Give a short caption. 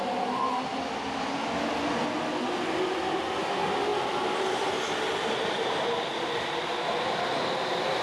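Electric train accelerating away, its motor whine made of several tones that climb slowly in pitch, over a steady rumble of wheels on rail.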